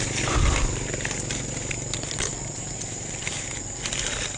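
Handling and rustling noise up in a tree as the fruit is reached for. There is a dull thump about half a second in and a light click near the middle, over a steady high-pitched hiss.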